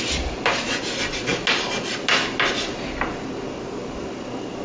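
Handwriting on a small hand-held board: a handful of short, quick strokes in the first three seconds, then it stops.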